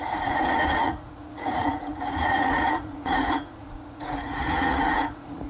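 Hand file rasping against a metal bolt shaft that spins in a wood lathe, in about four strokes of roughly a second each, with a high ring to each stroke. The lathe runs with a steady hum underneath.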